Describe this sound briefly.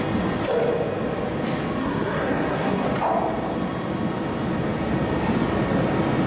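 FANUC Arc Mate 100iB welding robot's servo-driven arm moving, over steady machine noise.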